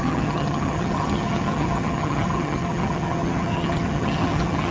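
Steady low rumble of wind buffeting the microphone, with a faint steady hum underneath.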